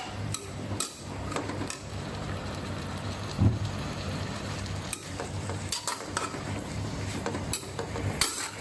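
A spatula scraping and clinking against a pan as spaghetti is stir-fried, in irregular strokes over a steady low hum, with one louder knock about three and a half seconds in.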